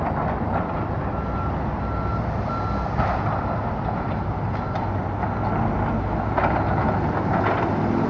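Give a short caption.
Komatsu excavator demolishing a wood-frame house: the diesel engine runs steadily while a backup alarm beeps at an even pace for much of the time.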